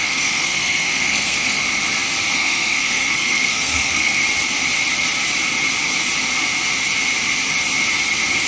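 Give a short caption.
Large vertical band sawmill running, its blade cutting through a log slab with a steady, high hiss.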